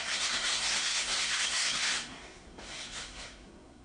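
A metal drywall knife scraping dried joint compound off a drywall ceiling in quick back-and-forth strokes, about five a second. The strokes stop about two seconds in, and a few fainter scrapes follow. This is knocking down the high spots of the mud before wet sanding.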